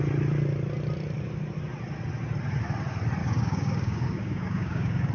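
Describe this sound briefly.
Several small motor scooters riding past close by at low speed, their engines humming and shifting a little in pitch as they go.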